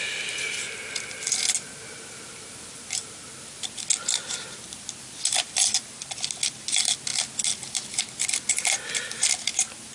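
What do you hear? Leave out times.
Small steel lock picks and tension tools clicking and tapping against each other as they are handled, with many sharp, irregular clicks.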